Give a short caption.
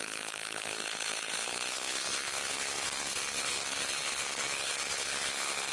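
Einhell TH-RH 800E electric rotary hammer drilling into stone.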